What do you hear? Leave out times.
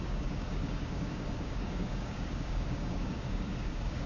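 Steady low rumble and wash aboard a geared bulk carrier under way through a rough sea, even throughout with no single events.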